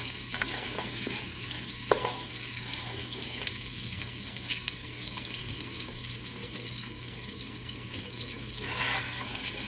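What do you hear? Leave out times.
Boiled lamb pieces and whole garlic cloves sizzling in oil in a nonstick pot over medium heat, with the plastic stirring spoon now and then clicking and scraping against the pot.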